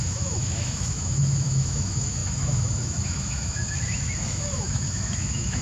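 A steady, high-pitched chorus of insects droning without a break, over a low rumble, with a few faint short chirps.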